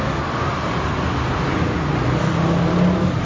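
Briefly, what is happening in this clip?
Road traffic noise: a steady hum of passing vehicles.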